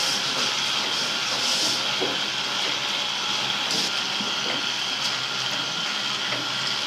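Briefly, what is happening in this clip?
A K'Nex model of a fairground ride running, its many plastic gears meshing and its three small 12 V electric motors turning, giving a steady high whirring hiss.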